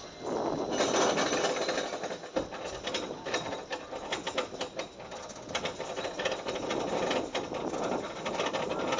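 Roller coaster train engaging and climbing the chain lift hill, starting about half a second in: the lift chain rattles and the anti-rollback dogs click in a rapid, steady run.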